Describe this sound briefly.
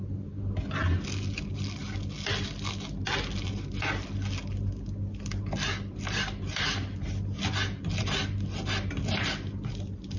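Kitchen knife chopping leafy green herbs on a wooden cutting board.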